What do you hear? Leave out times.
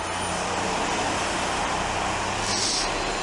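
Heavy diesel engines of a snowblower and dump trucks running steadily during street snow removal, a low drone under a dense rumble.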